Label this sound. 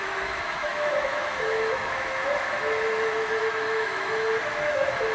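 spray gun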